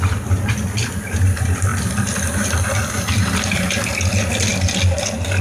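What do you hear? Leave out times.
Small electric motor of a battery-powered toy train whirring steadily as it runs around blue plastic track, with light clicking and rattling from the wheels and cars.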